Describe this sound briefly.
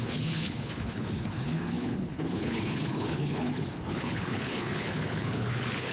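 Several V8 demolition derby cars' engines revving hard at full throttle, pitch rising and falling as they push and ram each other, with a few noisy bursts of cars colliding.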